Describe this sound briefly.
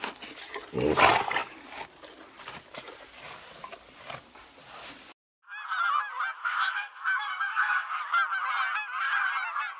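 Separate animal clips.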